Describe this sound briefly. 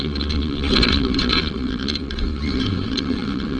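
Mule utility vehicle's engine running under way over rough ground, with frequent rattles and knocks.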